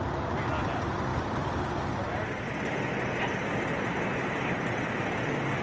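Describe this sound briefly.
Steady rush of highway traffic passing close by.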